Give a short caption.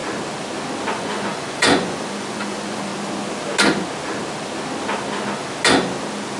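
1876 Leeson and Son tower clock movement ticking.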